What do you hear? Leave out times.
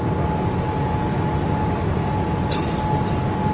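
Jet airliner cabin noise during the climb after takeoff: a steady, deep roar of engines and airflow with a steady high whine running through it.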